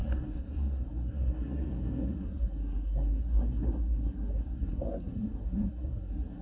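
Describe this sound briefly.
Off-road vehicle engine running with a steady low rumble.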